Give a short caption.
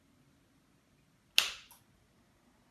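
Click of a power strip switch.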